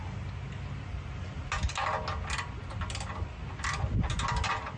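Irregular metallic clinks and taps of a spark plug socket and wrench working on the spark plug of a Predator 212 small engine as the plug is loosened for removal.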